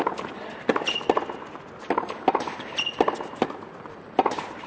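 Tennis rally on a hard court: sharp pops of racket strings striking the ball, roughly one every second, with short high squeaks of players' shoes on the court twice.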